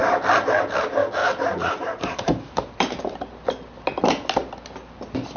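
Hand saw cutting across a wooden muntin in quick even strokes, about three a second, that stop about one and a half seconds in. A few sharp scraping cuts follow as a chisel pares the sawn notch.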